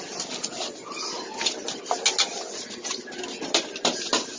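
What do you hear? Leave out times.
Steel shovel scraping and knocking against a concrete floor as a heap of sand and cement is shovelled by hand for mortar: a string of short, gritty scrapes and clinks.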